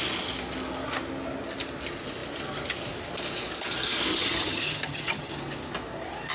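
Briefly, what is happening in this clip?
Plastic parts of a Canon iP2770 inkjet printer's print-head carriage being pried and shifted with a screwdriver: a few sharp clicks and knocks, with two stretches of scraping between them.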